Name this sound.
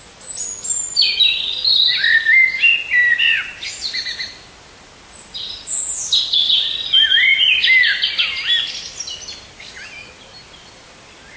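bird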